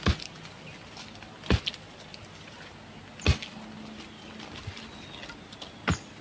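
A machete chopping into tree roots with four sharp, separate strikes, about one and a half to two and a half seconds apart. The last strike is weaker.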